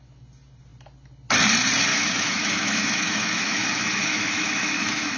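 Electric food processor switched on about a second in. Its motor spins up and runs loud and steady while the blade chops basil, garlic and pine nuts, then winds down just before the end.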